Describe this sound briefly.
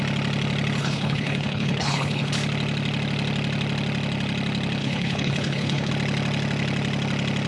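Fishing boat's engine running steadily as the boat motors along.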